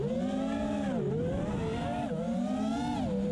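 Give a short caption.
FPV racing quadcopter's brushless motors and propellers whining in fast, low flight, several pitches swooping up and down together with each throttle change.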